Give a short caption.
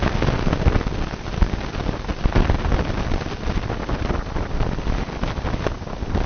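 Audified magnetometer data from the Wind spacecraft playing back as sound: ordinary solar wind turbulence heard as a dense, rough noise, heaviest in the bass.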